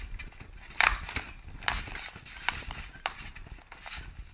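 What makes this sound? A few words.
hockey stick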